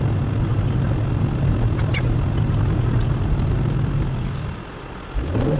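Steady low road and engine rumble of a moving car, heard from a windshield dashcam inside the cabin, with a few light clicks. The rumble dips briefly about four and a half seconds in, then returns.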